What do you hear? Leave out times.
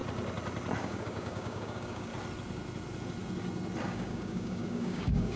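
Bicycle-drawn cart rolling along, a steady mechanical rattle and rumble from its wheels and frame.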